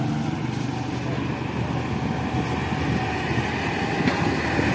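Steady background rumble of road traffic.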